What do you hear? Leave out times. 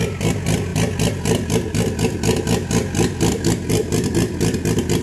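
Toyota 1JZ-GTE VVT-i 2.5-litre turbocharged straight-six running on the floor out of the car.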